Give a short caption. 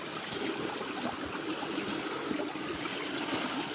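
Small stream trickling and babbling over rocks, a steady even water sound.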